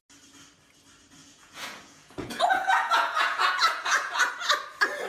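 A person laughing hard in quick repeated bursts, starting about two seconds in after a faint quiet stretch.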